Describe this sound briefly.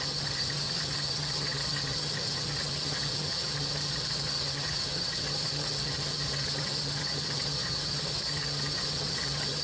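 Microlight aircraft's engine and propeller running steadily in flight, a loud, unchanging drone with rushing air and a steady high-pitched whine over it.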